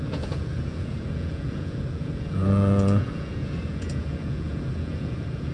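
Steady low rumble of room noise, with a few light clicks from the laptop and a brief low steady hum, about half a second long, a little over two and a half seconds in.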